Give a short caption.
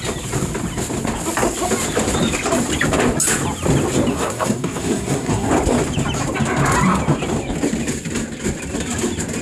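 Chickens clucking and chirping in and around wire coops, with short calls scattered throughout.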